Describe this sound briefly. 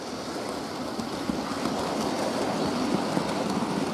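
OO-gauge model goods train running past on the layout.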